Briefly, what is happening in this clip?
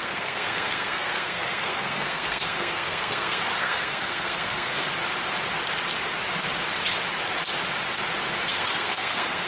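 Steady rain falling, with a few sharp taps of drops or knocks standing out now and then.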